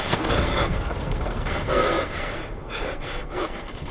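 A wounded man's heavy, pained gasping breaths, a few separate gasps.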